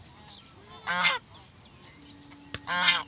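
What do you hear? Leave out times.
Domestic geese honking.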